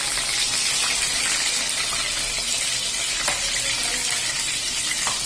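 Oil sizzling steadily around pomfret slices shallow-frying in a pan, the fish fried through. Two light clicks come about three and a half and five seconds in.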